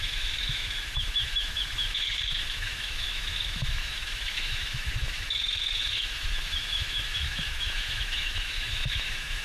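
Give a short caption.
A dense chorus of many birds calling at once, with quick chattering runs of short notes, over irregular low thumps and rumble.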